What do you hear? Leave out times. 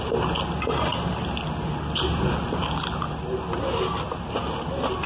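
A person chewing scrambled eggs close to the microphone, with small wet mouth clicks and smacks scattered through.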